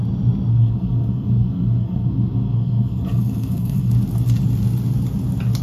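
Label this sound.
frying food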